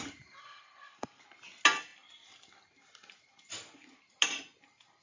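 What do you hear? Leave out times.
A metal spoon knocking and scraping against a stainless steel pot while thick curry is stirred: a few scattered sharp clicks and knocks, mixed with bumps from the phone being handled.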